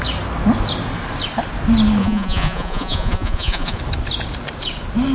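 A small bird calling over and over, a short falling high note about twice a second, with a few short low calls and a quick run of clicks midway.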